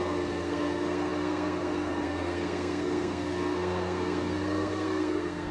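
Snowmobile engine running at a steady pitch while under way.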